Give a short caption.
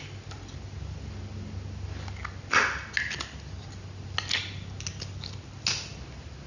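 A few sharp, separate clicks of small plastic slime containers being handled and squeezed.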